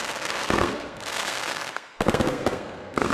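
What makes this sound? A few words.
firework cake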